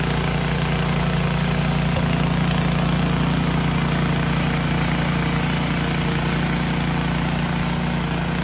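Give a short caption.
Gas-engine snowblower running steadily under load while its auger and impeller throw snow out of the chute.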